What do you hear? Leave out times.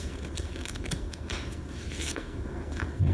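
Clear plastic wrapping crinkling as hands handle a wrapped stack of paper play-money bills.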